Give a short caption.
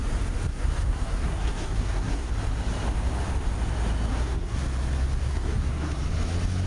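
Wind rushing over the microphone of a camera on a moving bicycle, a steady loud rumble, with the noise of city traffic around it.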